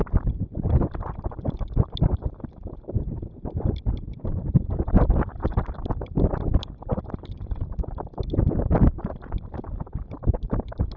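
Storm wind buffeting the microphone in uneven gusts, with rain and many short ticks of drops striking the camera housing.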